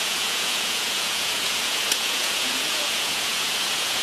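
Steady rush of shallow creek water running over rocks, with a faint click about two seconds in.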